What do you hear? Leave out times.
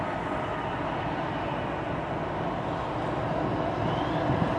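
Diesel locomotives of an approaching freight train running: a steady engine drone that grows a little louder.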